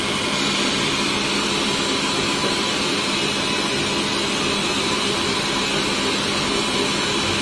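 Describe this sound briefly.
Xiaomi Mi Robot Vacuum running steadily while cleaning. Its suction gives an even rush of air with a low hum and a higher whine on top.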